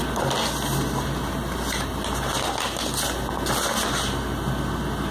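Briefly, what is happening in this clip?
Pages of a book being turned by hand: a few short paper rustles.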